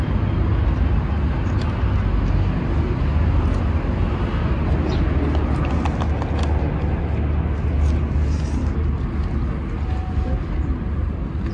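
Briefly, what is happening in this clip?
Outdoor street background: a steady low rumble.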